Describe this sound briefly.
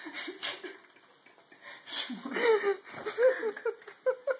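Young men laughing hard in short, broken bursts with wheezy, breathy gasps.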